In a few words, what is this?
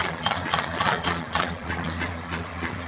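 hydraulic breaker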